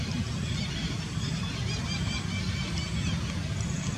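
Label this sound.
animal chirps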